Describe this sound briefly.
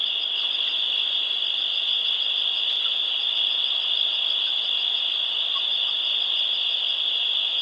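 Insects trilling steadily at a high pitch.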